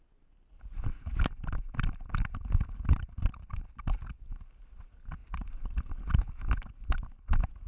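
A chocolate Labrador retriever running, heard through the camera strapped to its back. After about a second and a half of near quiet, rapid irregular thumps and knocks start from its running strides jolting the camera mount.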